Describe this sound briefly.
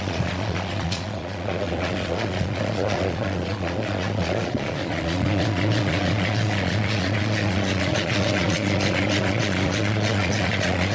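Spoons stirring and scraping melted white chocolate in plastic mixing bowls, a scatter of light clicks and scrapes over a steady low hum.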